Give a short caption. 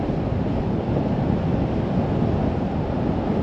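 Steady road and wind noise of a car driving, a constant rush of tyres and air with no distinct events.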